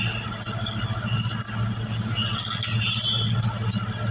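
Besan-battered potato fritters deep-frying in hot oil in an iron kadhai over a high flame: a steady sizzle with many small scattered crackles, over a steady low hum.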